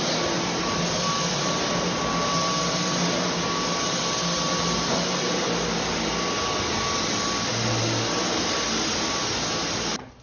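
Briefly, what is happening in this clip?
A Dyson vacuum cleaner running steadily.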